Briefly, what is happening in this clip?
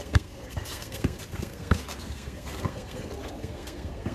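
A basketball dribbled on an asphalt court.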